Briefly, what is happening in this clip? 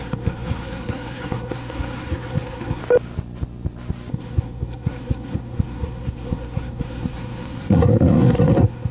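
Steady low hum with a quick, regular light ticking, the surface noise of a film soundtrack running out over blank leader.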